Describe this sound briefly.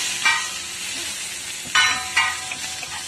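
Shredded cabbage and vegetables sizzling on a large flat griddle (tawa), stir-fried with a metal spatula that scrapes and strikes the pan over and over, each strike ringing briefly.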